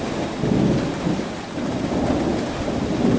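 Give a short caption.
Steady rain.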